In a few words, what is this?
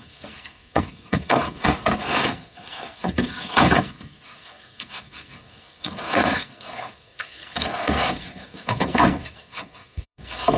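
wood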